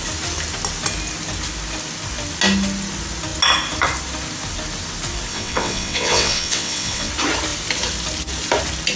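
Sliced onions and whole spices sizzling in oil in a pot while being stirred with a wooden spatula. A few sharp knocks stand out, the two loudest about three seconds in, with lighter ones later.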